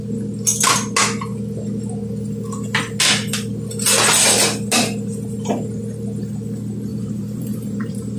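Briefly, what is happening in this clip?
Spoon stirring mutton in a kadhai, with irregular clinks and knocks against the pan over a steady low hum.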